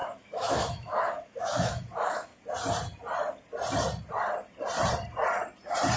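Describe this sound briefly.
High-speed paper straw making machine running at speed.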